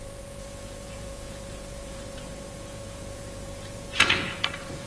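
Snooker cue striking the cue ball about four seconds in, then a second sharp click half a second later as the cue ball hits an object ball. Before that there is only a faint steady hum.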